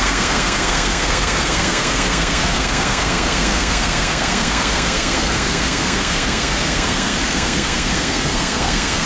Viktoriapark, Kreuzberg, Berlin - artificial waterfall
Victoriapark, Berlin Kreuzberg. In summer an artificial waterfall originates at the foot of the monument and continues down the hillside to the intersection of Großbeerenstraße and Kreuzbergstraße.
(Sony PCM D50, DPA4060)